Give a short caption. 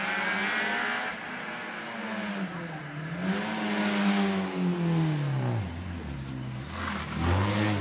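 Rally car engine revving hard through several upshifts as it approaches.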